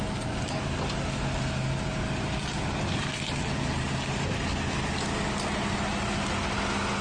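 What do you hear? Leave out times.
A car engine running steadily with a constant low hum, over general outdoor noise.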